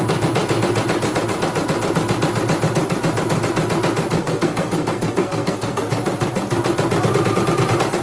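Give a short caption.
CNY E900 computerised embroidery machine stitching a design: a fast, steady run of needle strokes as the hoop carriage shifts the fabric.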